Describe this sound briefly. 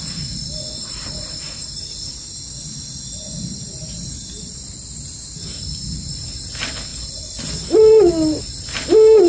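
Night-time forest insects trilling steadily in several high pitches, over faint rustling and handling noise.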